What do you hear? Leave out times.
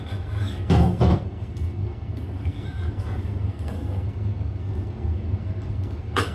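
A metal spoon stirring sauce in a small stainless-steel saucepan, scraping and clinking against the pan.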